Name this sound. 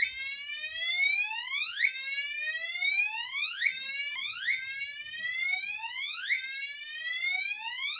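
fire alarm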